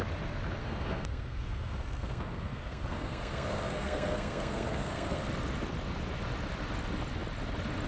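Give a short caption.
Motorcycle engine running at a steady cruise, under heavy wind rush on the microphone.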